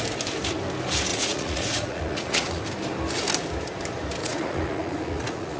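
Paper lining a box of chocolates rustling and crinkling in short, irregular bursts as gloved hands fold it back and handle the pieces, over a steady low hum.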